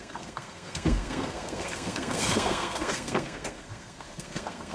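A small sailboat working in heavy weather, heard from inside the cabin: a constant rushing noise, a heavy thump about a second in, a louder rushing surge a second later, and scattered knocks and rattles.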